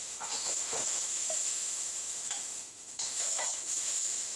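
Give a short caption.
Spatula scraping and scooping through a sizzling wok, in repeated strokes with short pauses.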